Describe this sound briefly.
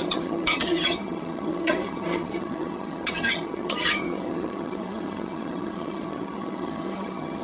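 Steel spatulas scraping and clinking on the stainless freezing plate of a rolled-ice-cream machine as the mix is spread thin.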